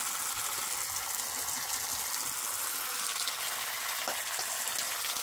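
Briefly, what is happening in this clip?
Water spraying steadily from a garden hose spray nozzle onto loose soil around a young tree.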